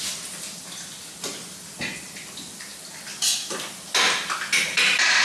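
Kitchenware clinking and knocking against a cooking pot, while misua noodles are put into the pot: a few faint ticks, then from about halfway a quick run of sharp clinks, some with a short metallic ring.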